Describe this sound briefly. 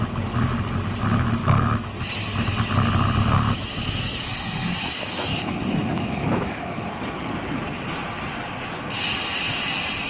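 Tyre and wind noise of a road bike rolling on asphalt, heard from a camera mounted on the bike. There are two stretches of rear freehub ticking as the rider coasts.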